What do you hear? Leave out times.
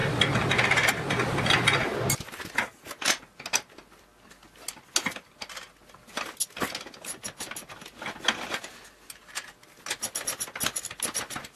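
Steel linkage rods, bolts and hand tools clinking and knocking in irregular short clicks as a shifter linkage is fitted and bolted together.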